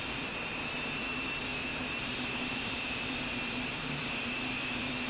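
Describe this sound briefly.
Loud, steady wind noise rushing over the camera's microphone, with a faint steady hum under it.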